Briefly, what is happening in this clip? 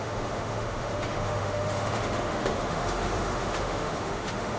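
Tatra 813 8x8 truck's engine running steadily under load while the truck crawls over a steep dirt obstacle. About six short sharp hisses of released compressed air, from its air brakes, cut through the engine sound.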